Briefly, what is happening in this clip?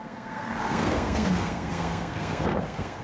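Great Western Railway Class 800/3 bi-mode express train passing close at speed.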